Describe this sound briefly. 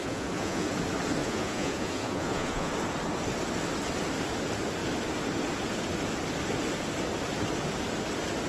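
A fast, rocky river rushing over rapids: a steady, unbroken sound of running white water.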